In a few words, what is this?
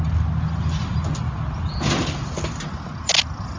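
motor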